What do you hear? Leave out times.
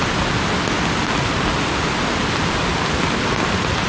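Steady rain, with many separate drops ticking sharply close by throughout.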